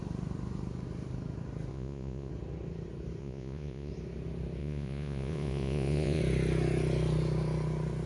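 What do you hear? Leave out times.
Road traffic.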